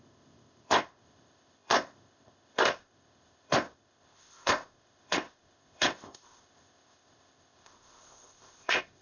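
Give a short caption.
Silicone pop-it push-bubble fidget toy being popped on its loud side, one bubble at a time, each press a sharp pop.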